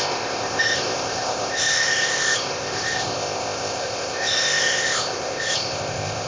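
Mini crosscut sled passing over a table saw blade as slots are cut in small Baltic birch plywood pieces: a rasping hiss on each pass. There are three longer pushes, each followed a moment later by a short return stroke, over a low steady hum.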